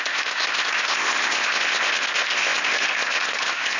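Large stadium crowd applauding steadily after a farewell speech, with sharp individual claps from people close by.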